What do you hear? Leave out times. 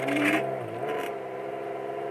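A steady low-pitched humming drone that wavers briefly in pitch a few times.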